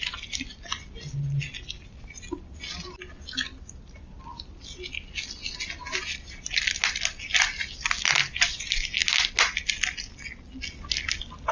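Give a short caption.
Spicy marinated raw crab being bitten and chewed, its shell crunching and cracking. The crackling comes in three clusters, with quieter chewing and clicks between them.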